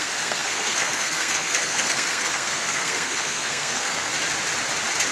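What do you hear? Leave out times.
Steady heavy rain falling on wet pavement and standing water.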